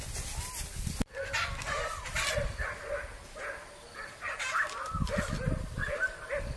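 Low wind rumble on the microphone, cut off suddenly about a second in, followed by faint wavering calls of farm animals in the background.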